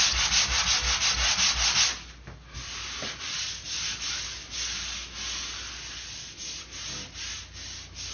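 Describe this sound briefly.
Sanding sponge rubbed by hand over a spackle patch on drywall in quick back-and-forth scraping strokes, smoothing the patch before painting.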